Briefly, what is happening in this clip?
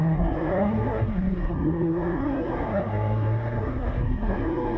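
A car engine accelerating hard through the gears.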